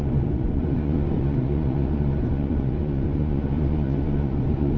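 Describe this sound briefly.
Steady cabin noise of a Boeing 737 heard from inside the cabin: the CFM56 turbofan engines and airflow making an even low rush with a few faint steady tones, with no sudden thump or change.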